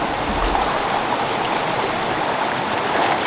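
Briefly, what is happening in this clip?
Small freestone mountain stream flowing, a steady rush of running water.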